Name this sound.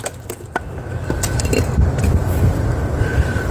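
axe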